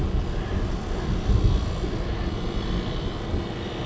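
Low, unsteady rumble of wind buffeting the microphone of a camera riding along on a bicycle, with no clear events standing out.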